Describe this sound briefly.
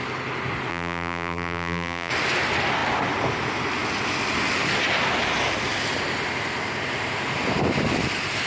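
Road traffic passing close by on a wet road.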